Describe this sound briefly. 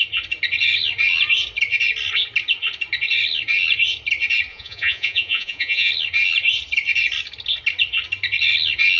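Swiftlet calls: a dense, continuous twittering of rapid chirps with only brief breaks, the kind of call played to lure edible-nest swiftlets to a swiftlet house.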